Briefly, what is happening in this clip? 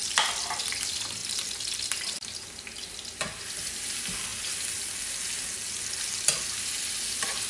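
Noodles sizzling as they fry in oil in a nonstick pan, with a spatula scraping and tapping against the pan as it breaks them up and stirs them.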